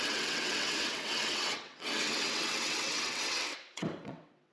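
Cordless 3/8-inch electric ratchet running in two long runs, with a short break just before two seconds in, as it backs out a snowmobile chaincase cover bolt. It stops near four seconds, and a short knock and light clatter follow.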